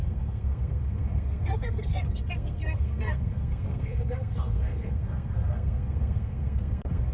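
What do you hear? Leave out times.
Agrale-based motorhome driving on a gravel road, heard from inside the cab.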